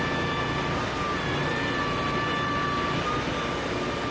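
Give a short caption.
Heavy trucks hauling concrete bridge girders, their diesel engines running as a steady loud noise with a high, slightly wavering whine.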